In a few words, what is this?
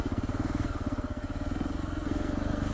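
motorcycle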